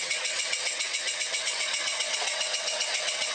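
Battery-operated Mr. Astronaut toy robot walking: its small electric motor and gear train running steadily, with a rapid, even ticking from its clicker noise mechanism.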